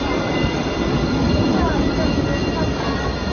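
Alstom Citadis tram rolling past on its rails: a steady low rumble with faint steady high-pitched tones above it.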